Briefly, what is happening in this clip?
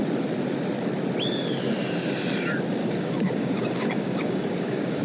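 Steady outdoor rushing background noise on a nest camera's microphone.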